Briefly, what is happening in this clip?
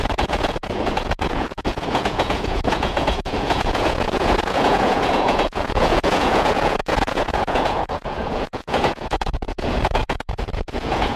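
Norfolk Southern freight train cars (autoracks, tank cars, covered hoppers) rolling past close by: a loud, steady rumble of steel wheels on the rails.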